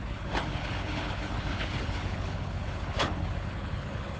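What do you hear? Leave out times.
Hydraulic excavator's diesel engine running steadily under load as it scoops gravel and dumps it into a steel dump truck bed, with sharp clanks now and then from the bucket and falling stone.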